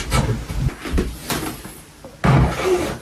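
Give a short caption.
Hands handling the plastic parts of a 3D printer: scattered clicks, knocks and rustles.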